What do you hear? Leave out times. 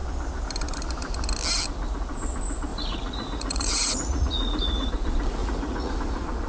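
Spinning reel's drag clicking as a hooked carp runs and takes line. The clicks come in short groups and quick bursts over a steady low rumble of wind, with faint bird chirps in between.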